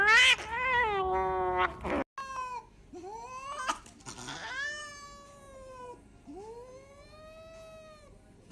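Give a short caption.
Frightened cats yowling and snarling while held down for an injection.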